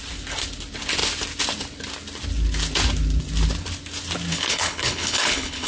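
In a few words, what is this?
bubble wrap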